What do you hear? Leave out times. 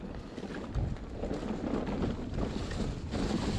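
Wind buffeting the microphone over the noise of an Orbea Wild FS e-mountain bike descending a trail, its tyres rolling over dry fallen leaves and the bike rattling over the rough ground.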